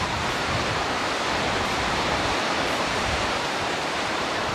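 Steady rushing of sea surf and wind, with wind buffeting the microphone in uneven low gusts.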